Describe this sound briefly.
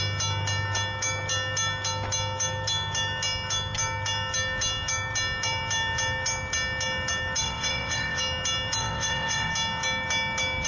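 Safetran mechanical railroad-crossing bell ringing steadily.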